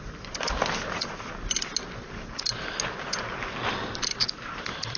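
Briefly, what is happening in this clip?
Small metal parts of a Ruger LCP Max pistol clicking and clinking as they are handled during field-stripping.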